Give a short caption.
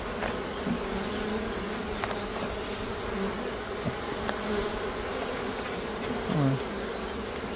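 Honeybees buzzing steadily around an opened hive, a continuous hum from the mass of the colony.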